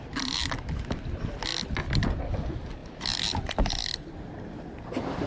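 Conventional saltwater reel being cranked in short bursts while a hooked fish is reeled in: about half a dozen brief runs of gear noise, irregularly spaced.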